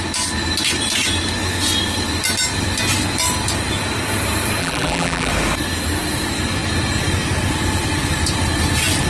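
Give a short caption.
Street-stall egg cooking: a steady low rumble under a run of sharp metallic clicks and scrapes from a spatula working on a hot griddle.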